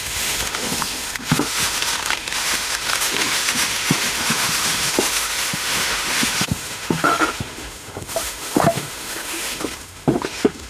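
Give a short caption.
Hands rubbing dry flour onto whole raw chickens in a metal tray: a steady rustling hiss, with a few sharp knocks now and then.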